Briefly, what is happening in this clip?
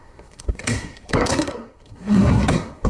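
Clicks, knocks and clattering of clamps and resin tubing being taken off a vacuum-bagged carbon fiber layup.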